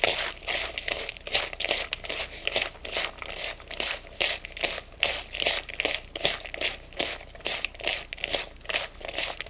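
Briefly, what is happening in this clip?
Thinly sliced onion being rubbed and squeezed by hand with salt in a mixing bowl.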